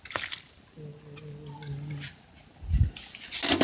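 A short burst of clattering knocks near the end, the loudest sound, like things being handled or bumped. Earlier, a steady low drawn-out tone lasts about a second.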